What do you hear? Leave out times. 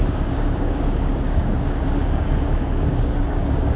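Chao Phraya Express river boat underway: its engine runs at a steady cruising drone with a low hum, over the even rush of water along the hull.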